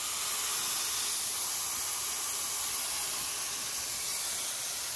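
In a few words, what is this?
plasma cutter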